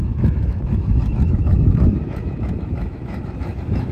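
Stripped-down tractor's diesel engine running hard as it pulls away across a gravel lot, quieter after about two seconds as it moves off.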